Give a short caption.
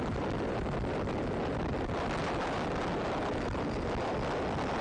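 1997 Ford F-350's 7.3 L Powerstroke turbo-diesel V8 running very loud through a bed-mounted exhaust stack on the move, with wind buffeting the microphone and overloading the recording.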